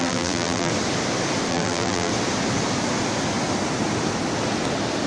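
Whitewater rapids of a fast river rushing over boulders: a steady, unbroken rush of water.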